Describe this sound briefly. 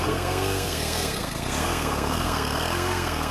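Jawa 42 2.1's single-cylinder engine pulling in first gear over a rough off-road track, its revs rising and falling over and over with the throttle.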